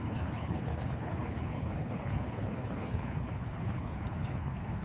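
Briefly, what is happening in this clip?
Steady low outdoor rumble, with faint short high chirps or ticks scattered through it.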